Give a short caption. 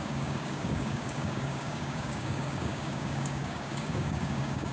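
A steady low mechanical hum with an even rushing air noise, of the kind a running electric fan makes.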